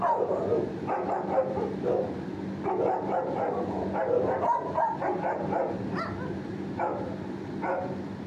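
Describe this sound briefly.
Dogs in shelter kennels barking and yipping in repeated clusters of short barks, over a steady low hum.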